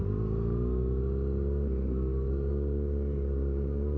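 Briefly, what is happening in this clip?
Sport motorcycle engine running at low revs while riding slowly.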